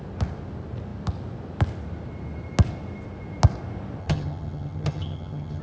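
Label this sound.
impacts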